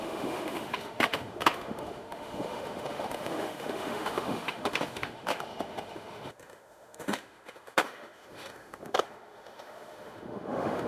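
Skateboard wheels rolling over rough asphalt, broken by sharp clacks of the board striking the ground. Midway the rolling drops away and three separate clacks ring out, then rolling picks up again near the end.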